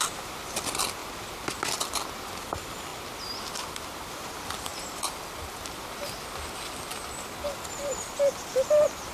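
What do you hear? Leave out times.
Outdoor ambience with a steady hiss and faint high bird chirps. Scattered sharp clicks and knocks run through it.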